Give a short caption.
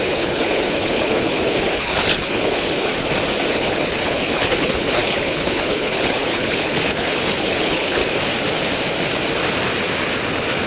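Wind rushing over the bike-mounted action camera's microphone as the bicycle coasts downhill at high speed.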